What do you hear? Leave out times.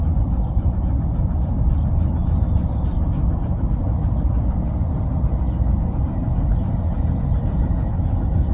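Jindo dog panting steadily while sitting at rest, over a steady low rumble.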